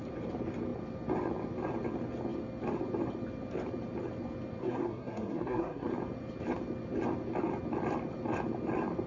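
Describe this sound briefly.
Cuisinart DCC-450BK drip coffee maker brewing.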